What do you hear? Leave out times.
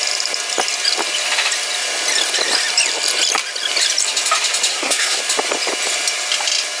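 Sped-up time-lapse audio of TIG welding work on a sheet-metal table: a steady high hiss with many quick clicks and taps running through it.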